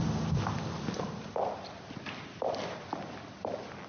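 Footsteps on a hard floor walking away, about one step a second, growing fainter.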